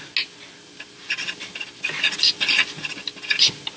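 Pencil writing on lined paper, faint scratching strokes in short runs. A single sharp tap comes about half a second in, then a pause before the writing strokes resume.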